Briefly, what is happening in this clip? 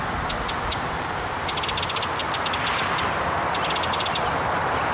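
Outdoor wildlife chorus.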